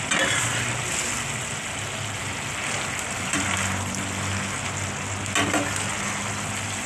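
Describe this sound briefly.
Intestines and basil leaves sizzling in a thick yellow spice sauce in a metal frying pan while a spatula stirs them.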